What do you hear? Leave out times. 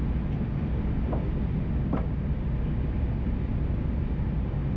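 Electric local train on the JR Tokaido Main Line running at steady speed, heard from on board: a continuous low rumble of wheels and running gear with a faint steady hum.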